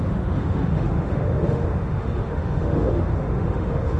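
Steady low outdoor rumble with no distinct events, swelling slightly around the middle.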